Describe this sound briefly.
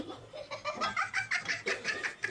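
A person laughing hard, in a quick run of short bursts.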